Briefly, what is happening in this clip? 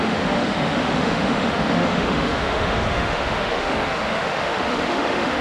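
Steady rush of the Hraunfossar waterfalls pouring out of the lava rock into the river below, heard as an even roar of falling and flowing water.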